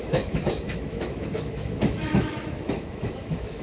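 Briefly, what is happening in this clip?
Passenger train wheels rolling slowly over the rails, heard from the coach doorway.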